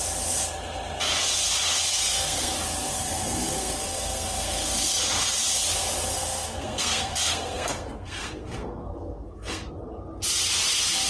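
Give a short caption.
Airbrush spraying paint: a steady hiss of air that swells and eases as the trigger is worked.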